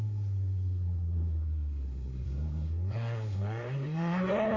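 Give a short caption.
Honda K24 four-cylinder engine in a CR-V being driven under load.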